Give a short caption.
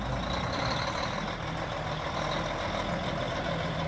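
Diesel engine of a Mack R-model truck tractor running, its note swelling and easing a few times.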